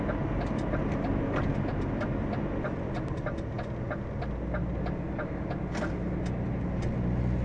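Steady drone of a DAF XF truck's diesel engine and road noise heard inside the cab, with faint ticks about twice a second; the low engine hum grows stronger about five seconds in.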